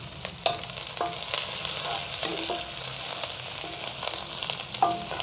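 Sliced onions sizzling in hot oil in a nonstick wok, stirred with a wooden spatula that scrapes and taps against the pan again and again.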